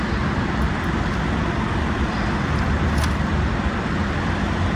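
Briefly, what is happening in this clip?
Steady urban street noise: a continuous low rumble of road traffic.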